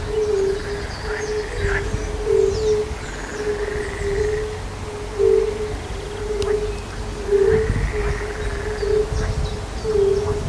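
A chorus of fire-bellied toads giving soft, repeated 'unk' calls, several animals overlapping at two slightly different pitches in a near-unbroken chain, with frogs croaking now and then.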